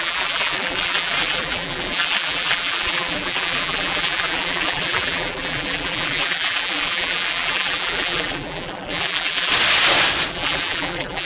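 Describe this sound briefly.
Thin plastic bags crinkling and rustling in irregular bursts as a cat moves about in them.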